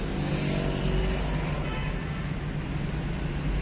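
Steady road and engine noise heard from inside a moving car in traffic. The faint engine drone of nearby motorcycles and a tractor rises and falls in the first couple of seconds.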